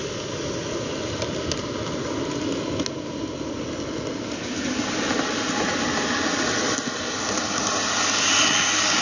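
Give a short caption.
TOMIX N-gauge model trains, a Meitetsu 8800 Panorama DX set and a KiHa 8200 set, running past: small motors whining, with wheels ticking over the rail joints.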